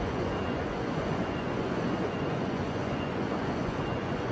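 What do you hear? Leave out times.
Steady rushing background noise, even throughout.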